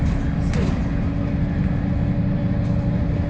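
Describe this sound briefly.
VDL SB200 Wright Commander single-deck bus heard from inside the cabin while driving: a steady engine and road drone with a constant whine.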